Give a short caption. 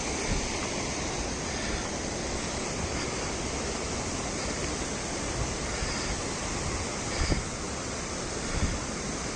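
Steady rush of water from the Rispana River's waterfall cascades.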